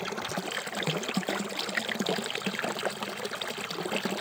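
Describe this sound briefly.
A stream of water pouring into a shallow muddy pool, splashing and bubbling steadily.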